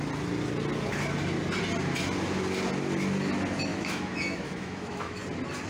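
Background hum of a passing vehicle engine, rising and falling over a few seconds, with a few light clinks of dishes near the end.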